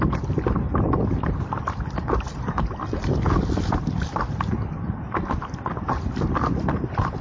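Choppy water splashing and slapping against the nose of a paddle board as it pushes into small waves, in many short irregular slaps, with wind buffeting the microphone as a steady low rumble.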